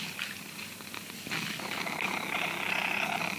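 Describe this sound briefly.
Domestic cat purring steadily close to the microphone while asking for food.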